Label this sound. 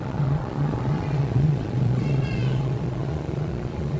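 engine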